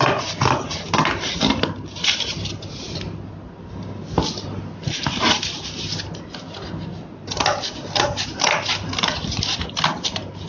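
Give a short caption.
Corrugated cardboard being folded, creased and pressed flat against a hard floor by hand: repeated scratchy scrapes and rustles.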